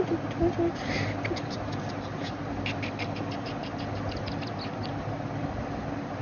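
Steady low hum, with a short pitched sound right at the start, a brief rustle about a second in and a run of light clicks around three seconds in, from a hand handling a newborn kitten on cloth and plastic sheeting in a plastic basket.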